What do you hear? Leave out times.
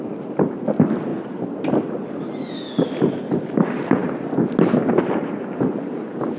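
Fireworks and firecrackers going off in an irregular run of pops and bangs.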